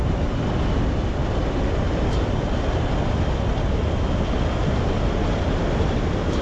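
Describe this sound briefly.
A car driving: steady low rumble of tyre and road noise that does not change.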